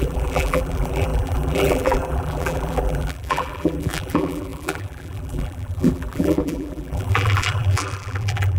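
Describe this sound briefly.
Scattered metallic clicks and knocks as a steel transmission crossmember is handled into place under a truck, over a low steady hum.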